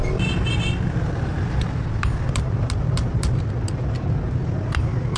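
Hand hammer striking a hot steel bearing ring on an anvil, a string of sharp, uneven blows from about two seconds in. A steady low rumble runs underneath, and a brief high-pitched tone sounds near the start.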